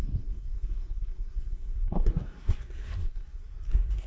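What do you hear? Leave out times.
Steady low rumbling noise on a handheld camera's microphone.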